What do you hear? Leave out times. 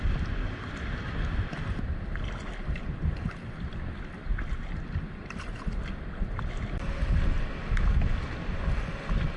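Wind buffeting the microphone over the water noise of a packraft being paddled on a river, with the double-bladed paddle dipping and splashing.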